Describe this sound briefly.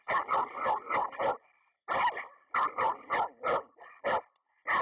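American Staffordshire Terrier barking loudly in a rapid series of short, sharp barks at an unfamiliar dog.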